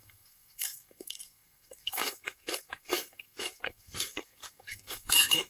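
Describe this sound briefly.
Close-up eating sounds: a person chewing soup, with many short, irregular clicks as a metal spoon scrapes and clinks against a glass bowl of borscht.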